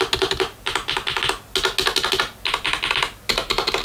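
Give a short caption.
Typing on a Corsair Vengeance K70 mechanical keyboard with Cherry MX Red linear switches, every key pressed fully down so that it bottoms out. The keys clack in quick bursts of several strokes each.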